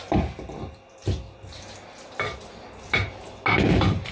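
A spoon scraping and knocking against a granite-coated non-stick saucepan as moist rice mixed with buttermilk curry is scraped out into a clay pot: a few separate scrapes and knocks, the loudest near the end.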